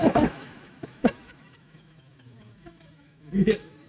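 A pause in a man's lecture at a microphone: his voice trails off, then a faint steady hum under a single sharp click just over a second in, and a brief murmur of voice near the end.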